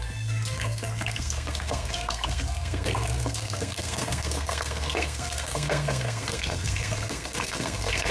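Pieces of meat deep-frying in hot oil in a metal pot, a continuous sizzle full of crackles and pops, with a wooden spoon stirring them.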